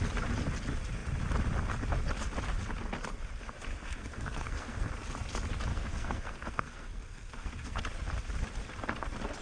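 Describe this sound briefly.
Mountain bike running fast down a rough forest singletrack: wind rumbling on the bike-mounted or helmet camera's microphone, with tyres crunching over dirt and stones and the chain and frame rattling in quick clicks and knocks. The rumble swells and dips as the speed changes.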